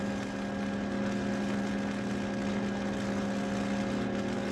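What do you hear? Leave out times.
Stick (shielded metal arc) welding overhead with a 7018 electrode: the arc burns with a steady hissing noise over a low, even hum.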